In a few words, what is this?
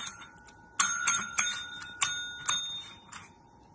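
call bell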